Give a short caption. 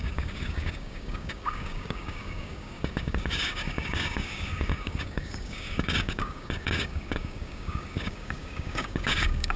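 Scale RC 4x4 truck driving through shallow water and slush on lake ice: splashing and sloshing around its tyres with frequent sharp clicks and crackles.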